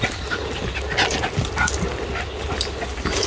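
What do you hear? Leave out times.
A Jack Russell terrier panting as it runs about, with footsteps and scattered scuffs and clicks on a wet, muddy path.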